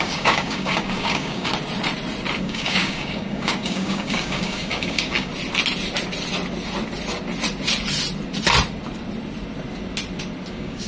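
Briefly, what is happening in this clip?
Paper being cut with scissors and handled.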